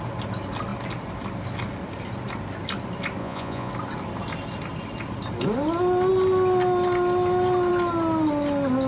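A domestic cat gives one long, drawn-out yowl starting a little past halfway. It rises quickly in pitch, holds, then slowly sags. It is a warning call in a face-off between two cats.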